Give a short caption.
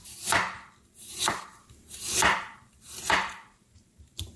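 Kitchen knife chopping through fresh ginger onto a wooden cutting board.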